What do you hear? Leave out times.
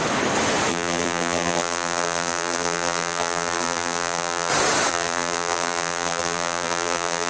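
A small mountain stream running over rocks: a steady rush of water.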